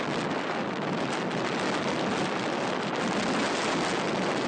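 Loud wind rushing over a handlebar-mounted microphone as an electric bike accelerates hard from about 21 to 28 mph, growing slightly louder toward the end.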